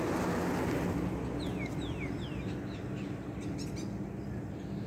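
Distant engine noise fading away, with three quick falling bird chirps about two seconds in.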